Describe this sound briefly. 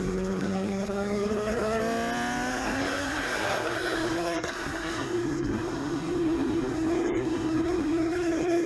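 Kawasaki ZX-10R's inline-four engine at racing pace, its pitch rising and falling with throttle and gear changes.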